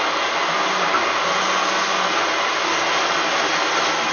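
Monsieur Cuisine Connect cooking food processor blending sweet potato purée at speed 7: the motor and blade run loud and steady.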